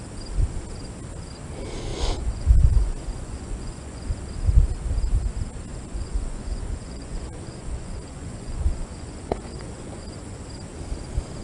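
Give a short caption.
Steady outdoor chorus of insects such as crickets: a continuous high buzz with a faster run of evenly repeated chirps beneath it. A few soft low thumps come through.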